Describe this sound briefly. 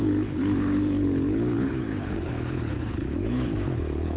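KTM 450SXF four-stroke single-cylinder dirt bike engine running hard on a motocross track, revving up and falling back over and over as the throttle is opened and closed.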